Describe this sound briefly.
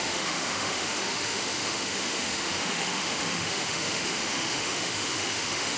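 Steady rushing din of factory machinery in a gauze production hall.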